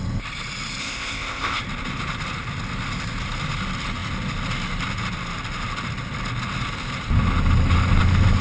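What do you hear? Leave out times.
Zero XU electric motorcycle riding on pavement, heard as tyre and wind noise over a series of short shots.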